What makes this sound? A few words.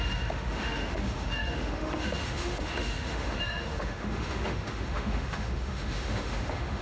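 freight train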